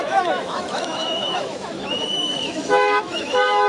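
A car horn honks twice in short blasts near the end, over the chatter and shouts of a crowd pressed around the car. Two higher held tones sound earlier.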